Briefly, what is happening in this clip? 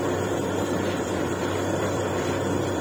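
Truck-mounted borewell drilling rig running steadily as it bores, its engine and drilling machinery making a loud continuous drone.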